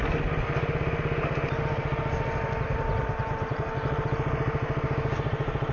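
Single-cylinder engine of a KTM Duke motorcycle running at low speed, with an even, rapid pulsing exhaust beat. A short horn beep sounds at the very start.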